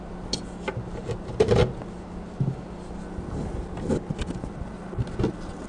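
Small screws being picked up and set by hand into pre-drilled holes in a wooden panel: scattered light clicks and taps, the loudest about one and a half seconds in, over a low steady hum.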